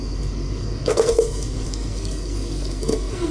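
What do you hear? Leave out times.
Cooking oil being poured into a pan to fry onions.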